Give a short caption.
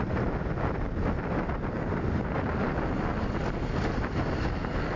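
Steady wind noise buffeting the microphone while riding in road traffic, with the running of motor scooters and cars mixed in underneath.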